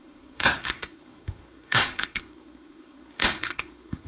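Hand staple gun fired three times, about a second and a half apart, each a sharp snap followed by a short rattle of smaller clicks, stapling felt down.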